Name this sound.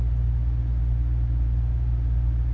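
machine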